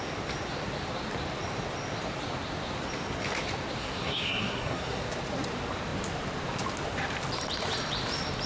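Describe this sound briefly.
Forest ambience of birds and insects over a steady hiss.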